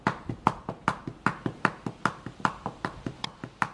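Rapid, rhythmic sharp knocks, about three or four a second, with stronger and weaker strokes alternating.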